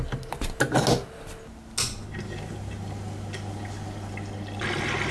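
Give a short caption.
Elma watch-cleaning machine at work: a steady motor hum while the basket of watch parts turns in the glass rinse jars.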